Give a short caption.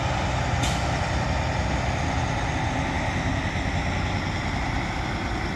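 Diesel semi tractor hauling a loaded lowboy trailer, its engine running steadily as it drives in, getting a little louder as it comes close.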